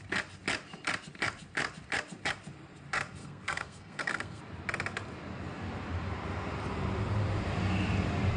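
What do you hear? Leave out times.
Oil filter housing cap being screwed down by hand onto its housing, giving a run of irregular sharp clicks and scrapes.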